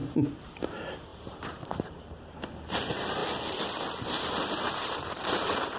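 Plastic gift wrapping crinkling as it is handled, starting about two and a half seconds in and stopping shortly before the end, after a few brief sounds at the start.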